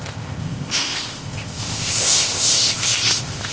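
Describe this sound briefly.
A husky panting rapidly on a leashed walk, over a steady low hum.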